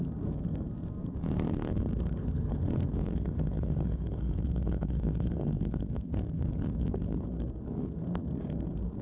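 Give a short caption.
Ride noise from a bicycle-mounted camera: wind rushing on the microphone and tyres hissing on a wet road, with scattered knocks and rattles from bumps. There are three louder bursts of noise.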